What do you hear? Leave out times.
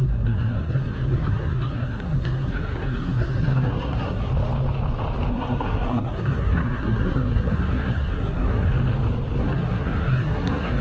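Hardtail mountain bike riding a dry dirt trail: tyres rolling over the ground with scattered knocks and rattles over bumps, under wind noise on the action camera's microphone.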